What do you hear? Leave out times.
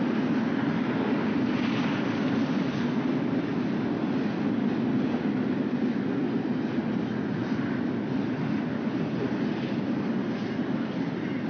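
Double-stack intermodal freight train's container well cars rolling past, steel wheels clicking over the rails with a steady rumble.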